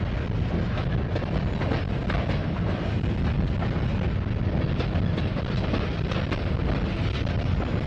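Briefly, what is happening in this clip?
Freight train of covered hopper cars rolling past close by: a steady rumble of steel wheels on rail, with scattered light clicks as the wheels cross rail joints.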